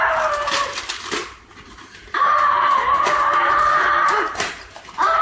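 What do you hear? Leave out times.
A young boy roaring like a dinosaur with his own voice.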